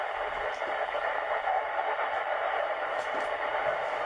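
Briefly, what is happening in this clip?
An FM transceiver's speaker hissing with the weak, noisy signal of a distant 2 m Echolink node, received with the low-noise amplifier switched off.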